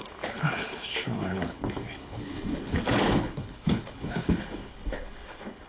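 Handling noise from a model helicopter's carbon-fibre frame as it is picked up and turned around: scattered knocks and clicks, with one loud scraping rustle about three seconds in.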